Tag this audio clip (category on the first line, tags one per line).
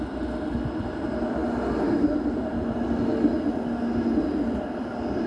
Sound effects > Vehicles
moderate-speed
passing-by
tram
embedded-track
Tampere